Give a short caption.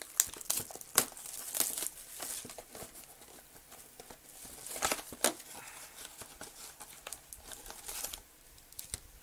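Panini Select trading-card boxes being opened by hand, with their wrapped card packs handled: irregular crinkling, rustling and tearing with scattered sharp crackles.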